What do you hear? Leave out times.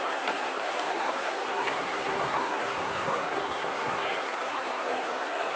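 Steady rushing of running water, like a stream or rapids, with a few faint clicks over it.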